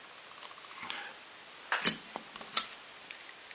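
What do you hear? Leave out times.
Small metal clicks and knocks of a screwdriver and pliers working on the aluminium gearbox housing of an angle grinder.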